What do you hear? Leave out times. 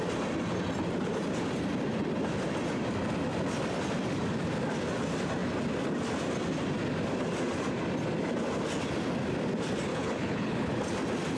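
Freight train of covered hopper cars rolling past close by: a loud, steady rumble of steel wheels on rail with a clickety-clack over the rail joints.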